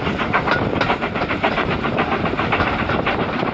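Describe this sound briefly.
Train running steadily along the track, its wheels clicking over and over on the rail joints.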